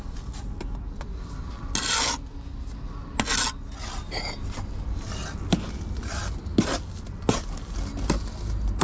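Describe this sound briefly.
Bricklaying trowel scraping and cutting mortar, with sharp taps and knocks as bricks are laid, coming in irregular succession. There are several longer scrapes and many short clicks.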